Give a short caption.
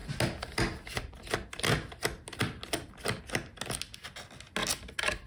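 Precision screwdriver unscrewing the bottom-case screws of a laptop: a long run of light, irregular clicks and taps from the bit and screws against the case.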